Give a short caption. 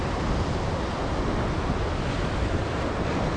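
Ocean surf surging and breaking against a rock ledge, a steady wash of white water, with wind rumbling on the microphone.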